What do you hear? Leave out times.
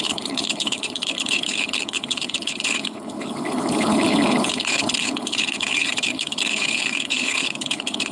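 Home-built EDM (spark-erosion) machine cutting a con-rod bolt with a copper electrode under liquid: a dense, rapid crackling of sparks mixed with bubbling and flushing liquid.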